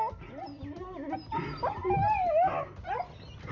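Siberian huskies vocalizing in a string of short cries that waver up and down in pitch, with one longer wavering cry past the middle, during rough play between an adult husky and a puppy.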